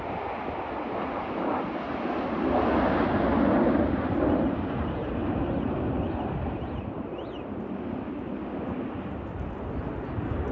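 Jet noise from Blue Angels F/A-18 Super Hornet jets flying past, building to a peak about three and a half seconds in and then easing off into a steady rumble.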